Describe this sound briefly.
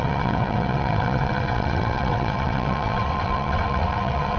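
A 1942 Diamond T 980 wrecker's Hercules six-cylinder diesel engine runs steadily as the truck drives along the road, heard close up from outside the cab. The engine note drops sharply a few times and climbs again.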